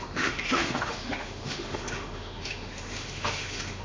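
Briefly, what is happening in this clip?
Water running from a tap into a sink, with irregular splashing and dripping as something is washed by hand.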